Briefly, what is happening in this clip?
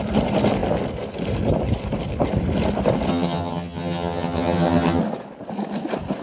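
Bicycle riding over a gravel path: the tyres crunching on loose stones and the loaded wire front basket rattling.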